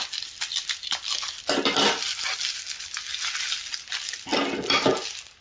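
Crinkling and tearing of packaging wrap as a crystal is unwrapped by hand, with small clicks and rustles and a louder rip about one and a half seconds in.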